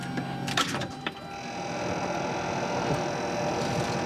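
ATR 72-500 turboprop engine starting, heard from inside the cockpit. A rising whine and two sharp clicks come early, then from about a second and a half in a rush of turbine noise with high steady whistles builds and grows louder.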